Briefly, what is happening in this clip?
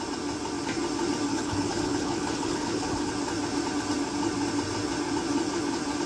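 Electric countertop blender motor running steadily at one pitch while it blends oranges into juice.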